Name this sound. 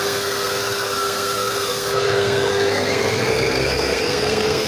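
angle grinder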